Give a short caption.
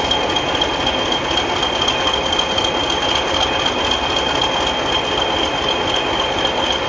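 Heritage British Rail diesel train engine running steadily, an even rapid pulsing with a constant high whine over it and no change in speed or pitch.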